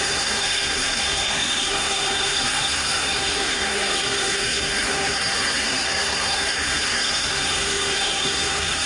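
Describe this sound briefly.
Dirt Devil Quick Flip Pro cordless handheld vacuum running steadily with its powered brush attachment, drawn over a carpet mat: a steady motor whine over rushing air.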